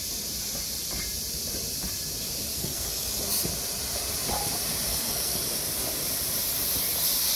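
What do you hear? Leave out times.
Streamlined C38 class 4-6-2 steam locomotive 3801 rolling past with a steady low rumble and irregular clanks from its wheels and running gear.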